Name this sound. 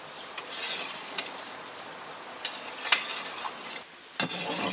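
rooster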